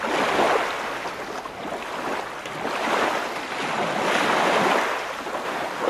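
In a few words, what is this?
waves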